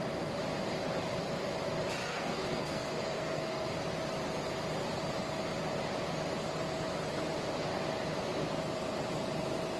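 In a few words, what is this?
machinery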